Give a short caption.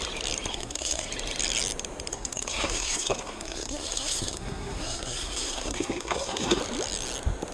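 River water lapping and sloshing at the edge of a rocky bank.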